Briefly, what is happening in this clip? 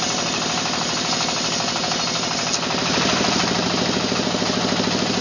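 Large sawmill bandsaw running steadily as timber is fed lengthwise through its blade.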